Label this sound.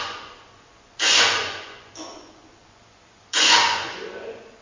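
roof rack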